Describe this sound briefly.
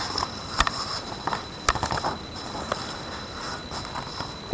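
Textbook paper pages being turned and handled: a series of short rustles and a few sharp clicks.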